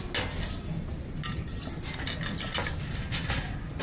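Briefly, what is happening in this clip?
Scattered sharp clicks and light metallic clinks as an Alexandrine parakeet climbs about its wire cage, its beak and claws gripping the bars.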